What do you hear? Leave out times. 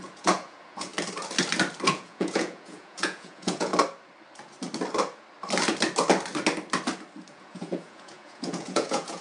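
Sport stacking cups clattering as they are rapidly stacked up and brought down on a stacking mat: quick runs of dense clacking clicks, broken by short pauses between runs.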